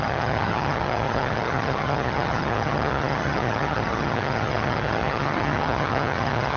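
Steady outdoor background noise with no distinct events, and a faint, high chirp pulsing evenly.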